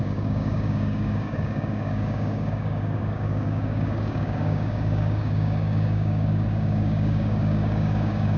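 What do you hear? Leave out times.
Tractor engine running steadily under load as it plows a flooded paddy field: a low, even hum with a faint wavering whine above it.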